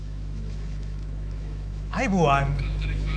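A steady low hum runs throughout, with a short spoken utterance about two seconds in.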